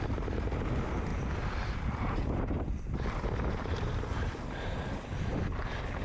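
Wind buffeting the microphone and the rush of a mountain bike running down the trail at speed, a steady loud noise that eases briefly about two and a half seconds in.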